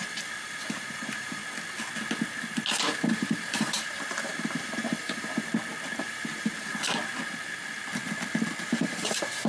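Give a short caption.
Handling noise from working on a leather elastic-sided boot and hand tools on a workbench: scattered clicks, taps and short rustles, over a faint steady high-pitched hum.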